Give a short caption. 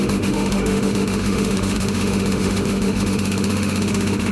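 Lancia Stratos HF's Ferrari Dino 2.4-litre V6 idling, heard close to its twin tailpipes.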